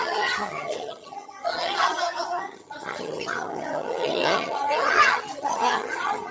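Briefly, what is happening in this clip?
A group of children chattering, many voices overlapping one another.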